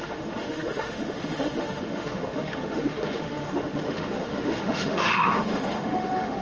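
Water lapping and sloshing against a small rowboat's hull, with one short rush of noise about four and a half seconds in.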